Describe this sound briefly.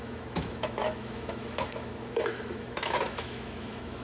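Clinks, clatter and knocks of stainless steel prep-table lids, scoops and tongs as fruit is picked up and dropped into a plastic blender jar, irregular and scattered throughout, over a steady low hum.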